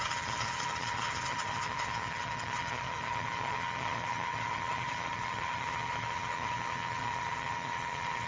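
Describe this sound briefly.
Vacuum pump running steadily with a constant hum and a high whine, holding the chamber at a deep vacuum of about 15 microns.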